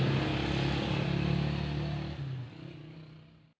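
Steady engine hum, fading out over the last second or so and cutting to silence just before the end.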